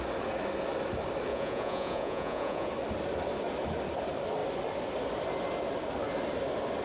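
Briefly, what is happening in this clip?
Small electric motors of RC scale model trucks whining over a constant hall din, their pitch gliding up and down.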